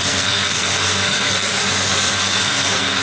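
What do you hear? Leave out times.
Compressed-air paint spray gun hissing steadily as it sprays paint, over a steady motor hum.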